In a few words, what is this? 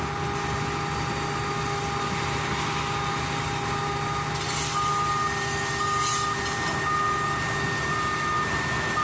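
dump truck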